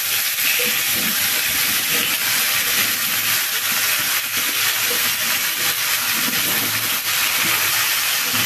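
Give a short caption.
Chickpeas frying in hot oil in a metal kadhai, a steady sizzle, with a metal spatula scraping and knocking against the pan now and then as they are stirred.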